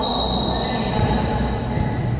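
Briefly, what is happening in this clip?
Indoor five-a-side football on a sports-hall floor.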